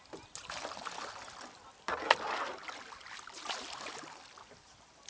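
Kayak paddle strokes splashing in the water, three strokes about a second and a half apart, with a sharp knock about two seconds in.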